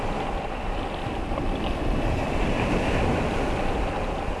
Covehithe, UK - Waves sounding in and around a bleached tree trunk lying on the beach
Covehithe is a beautiful and very surreal spot on the Suffolk coast. The sea is eroding the soft sandy cliff at a speed that makes it look different on every visit. Crops disappear over the top frequently. One time the beach below was littered with onions. On this occasion barley has fallen over but is still growing fine in the landslides. Trees from an old wood lie on the sand and shingle bleached white by waves that scour through the roots and remaining branches. The sculptural forms are amazing.
The sound of the waves can be heard through tide washed trunks by pressing your ear to the wood and be picked up by a contact mic. The contact mic was recorded in sync with normal mics listening to the waves. This track is a mix of the two layers with the mono tree sound in the middle and the sea in stereo either side.